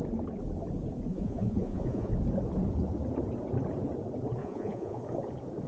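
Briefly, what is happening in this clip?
Muffled underwater ambience.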